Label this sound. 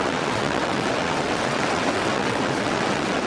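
river water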